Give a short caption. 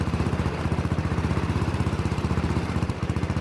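1970 Sears SS14 garden tractor engine running steadily.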